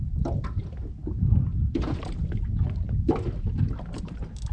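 Wind rumbling on the microphone and water lapping against the side of an inflatable boat, with louder noisy surges about two seconds and three seconds in.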